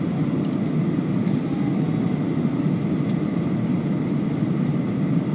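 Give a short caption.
Steady cabin noise inside a Boeing 737-900 airliner on approach: an even, dull rumble of its CFM56 engines and rushing air heard from a window seat over the wing, with a thin steady high whine above it.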